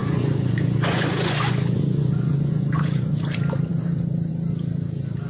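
Shallow muddy water splashing once, about one and a half seconds in, as a person wading reaches into it for a submerged mesh fish trap, then lighter water sounds as the trap is handled. Under it runs a steady low hum, with short high chirps repeating about twice a second and a sharp knock at the very end.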